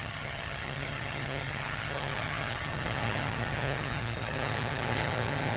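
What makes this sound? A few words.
ATV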